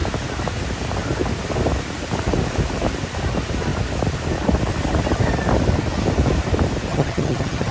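Water pouring from artificial rock waterfalls and bubbling pool jets into a swimming pool: a steady rushing wash with many small splashes.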